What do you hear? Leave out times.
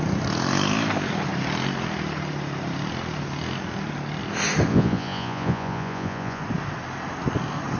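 Small E-ton automatic four-stroke ATV engine revving up and down and running on the road, with a car driving past later.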